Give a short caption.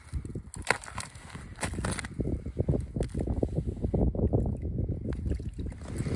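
Footsteps on snow-covered ice: a few separate sharp crunches.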